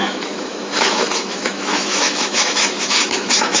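A photo print being slid into the slot of a cardstock frame: faint paper rustling and scraping, with a sharp click of card about a second in and a few light clicks near the end.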